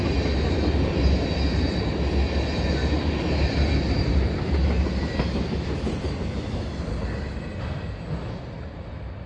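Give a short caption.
Freight train's open-top hopper cars rolling past close by: a steady rumble of steel wheels on rail.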